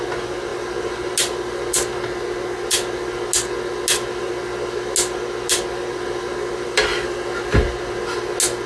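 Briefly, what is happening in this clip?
About eleven sharp clicks in quick pairs and threes from the opened Super Star T747 microphone test center as it is handled and worked on by hand.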